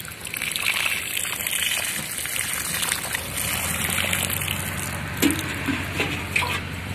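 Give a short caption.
Water pouring from a galvanized metal watering can's spout onto soil at the base of a tomato seedling.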